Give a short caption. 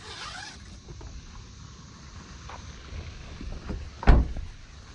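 Fishing rod and reel being handled.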